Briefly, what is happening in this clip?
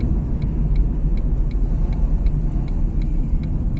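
Car driving, heard from inside the cabin: steady engine and road rumble.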